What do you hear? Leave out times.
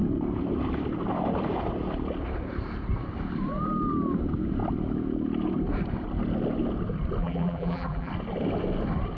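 Shallow sea water sloshing and splashing around the legs of someone wading, coming in uneven swells, with wind buffeting the microphone.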